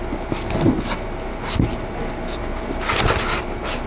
Sound effects > Objects / House appliances
Hardcover close
I snap close a hardcover book